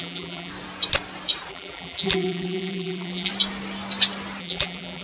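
Computer mouse clicking: a few faint, scattered clicks with three sharper ones, roughly a second or more apart.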